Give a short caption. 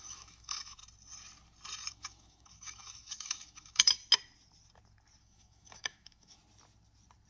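Hex key working the screws that hold the top rail onto a rifle receiver: faint metal scraping and ticking.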